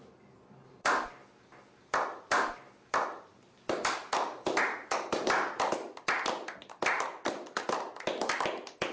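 A small group of people clapping: a few slow single claps at first, quickening into steady applause from about three and a half seconds in.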